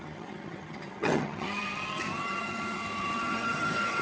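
A sharp click about a second in, then a BMW E90 headlight washer pump starts with a steady electric whine that rises slightly in pitch as it comes up to speed, driving the pop-up headlight washer jet nozzles.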